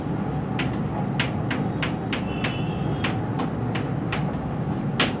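Chalk tapping and scratching on a chalkboard as words are written: about a dozen sharp, irregular ticks, the loudest near the end, with a brief squeak about halfway through.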